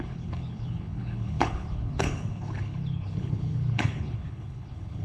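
Drill boots striking asphalt: a few light marching steps, then three sharp stamps, the loudest about three and a half seconds in, as a foot-drill commander marches and stamps to a halt. A steady low rumble runs underneath.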